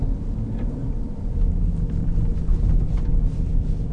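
A Jeep Grand Cherokee Trackhawk's supercharged V8 and the road noise, heard from inside the cabin as a steady low drone and rumble.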